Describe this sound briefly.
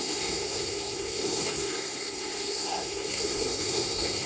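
A few light clicks and knocks.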